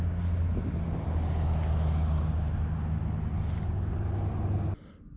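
A steady low engine-like drone with a hum, cutting off abruptly about four and a half seconds in.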